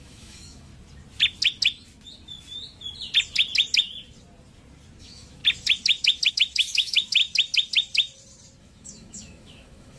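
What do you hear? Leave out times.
Bar-winged prinia (ciblek) singing: bouts of rapid, sharp, evenly repeated chirps, from a few notes to more than a dozen per bout, with short pauses between.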